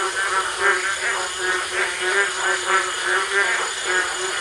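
A chorus of frogs calling continuously, with pulsed calls repeating two or three times a second.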